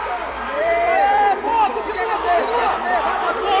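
Crowd of spectators shouting and cheering, many voices calling out over one another.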